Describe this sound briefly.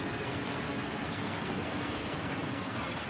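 Yamaha RX-King 2007's two-stroke single-cylinder engine running under way through its stock catalytic muffler, its pitch slowly rising and falling with the throttle, under heavy wind rush on the microphone.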